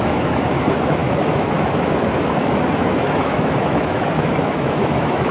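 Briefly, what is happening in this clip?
Shallow river water rushing over rocks in a riffle: a steady, even splashing that does not change.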